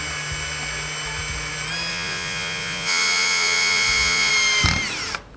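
Cordless drill running as it bores a small pilot hole into a metal footpeg bracket: a steady motor whine that rises in speed and loudness about three seconds in, then winds down and stops near the end.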